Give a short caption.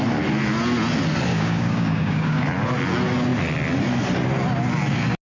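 Several 250cc motocross bikes racing, their engines revving up and down over and under one another.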